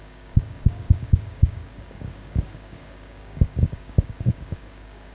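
Microphone handling noise: a quick run of five low thumps and knocks as a handheld microphone is picked up and handled, then a second, softer cluster of thumps near the end.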